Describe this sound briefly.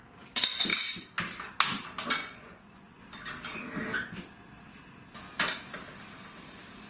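Stainless steel ladle and spoons clinking and knocking against a stainless saucepan as seasonings are measured in, in irregular clusters, over a steady hiss from a gas burner heating the pan.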